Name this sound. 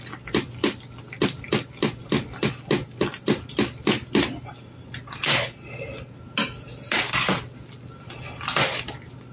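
spoon and pot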